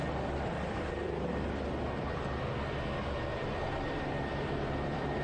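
Helicopter engine and rotor running, a steady, loud noise with a strong low hum, heard from the open cabin door.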